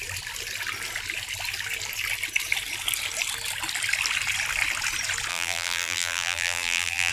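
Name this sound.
fountain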